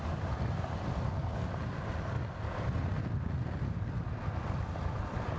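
Strong wind buffeting the microphone: a steady, ragged low rumble.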